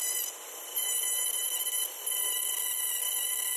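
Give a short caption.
Dremel rotary tool running with a steady high whine while its bit grinds lightly on a plastic model car body, smoothing out melted creases.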